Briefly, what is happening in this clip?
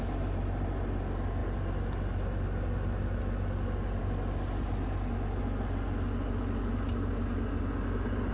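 BMW F07/F10/F11 heater blower fan running at high speed: a loud rush of air over a strong low drone, the noise and vibration of a faulty blower motor at higher fan speeds.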